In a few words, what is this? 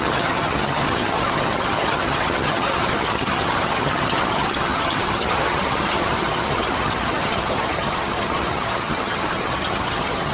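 rain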